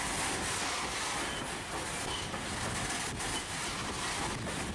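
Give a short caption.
Freight train wagons rolling past at close range, steady and loud, with the wheels clattering over the rail joints in a continuous clickety-clack.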